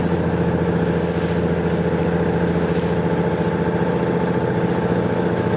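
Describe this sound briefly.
Motorboat engine running steadily.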